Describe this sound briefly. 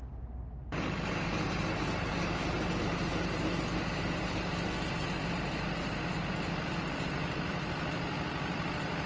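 Small crawler dozer's diesel engine running steadily, heard from the operator's seat.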